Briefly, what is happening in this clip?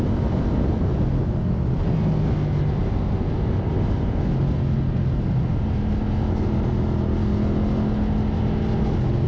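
Ducati Diavel's V-twin engine on the move, its pitch climbing and dropping several times with throttle and gear changes over a dense, steady rush of noise.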